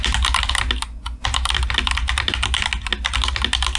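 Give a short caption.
Fast typing on a mechanical keyboard fitted with Momoka Frog V3 factory-lubed linear switches: a dense, continuous run of keystrokes.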